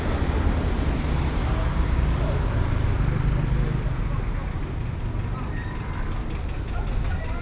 Tonghua St., Da’an Dist., Taipei City - walking in the Street
walking in the Street
Da’an District, Taipei City, Taiwan, 30 July 2015, 17:46